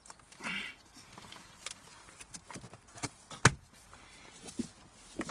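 Scattered light plastic clicks and knocks as a new cabin air filter is handled and worked into its housing behind a 2015 Ford Transit's glove box, the sharpest knock about three and a half seconds in.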